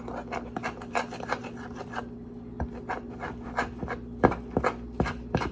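A utensil scraping and tapping against a glass mixing bowl, stirring milk into biscuit mix to make dumpling dough, in quick irregular strokes.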